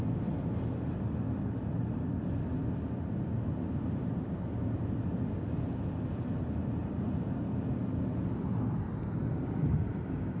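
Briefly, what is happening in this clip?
A car driving at highway speed, heard from inside the cabin.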